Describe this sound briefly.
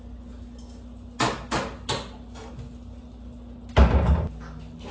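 Wooden kitchen cabinet door opened and shut.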